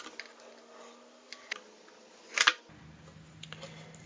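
Small clicks and taps from handling a micro limit switch and its wires with a screwdriver, with one sharper click about two and a half seconds in.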